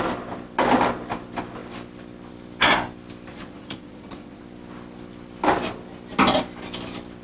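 Metal pans and utensils clattering and clinking on a commercial kitchen stove, in about five separate bouts of knocks.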